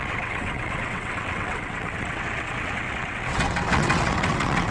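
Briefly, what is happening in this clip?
Tractor diesel engine running as the tractor is driven, heard from the driver's seat.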